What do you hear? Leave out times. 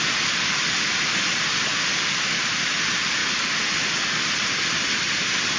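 Water pouring over the rock steps of a three-tiered waterfall, heard close up: a steady, even rush of white water, stronger in the upper range than in the low rumble.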